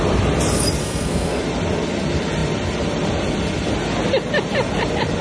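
Steady rumbling din of an indoor amusement arcade, with ride machinery and background voices. About four seconds in comes a quick run of about six sharp clicks or knocks.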